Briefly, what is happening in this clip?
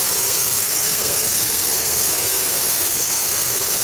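Small model jet turbine engine heard up close from on board the RC jet, a loud rushing with a high whine.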